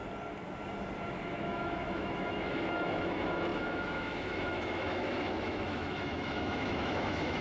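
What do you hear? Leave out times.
Airbus A380 jet engines passing on the landing approach.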